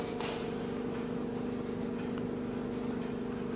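Steady electrical hum of room tone in an indoor shop, a low even drone with a few pitches held constant throughout, and a faint click about half a second in.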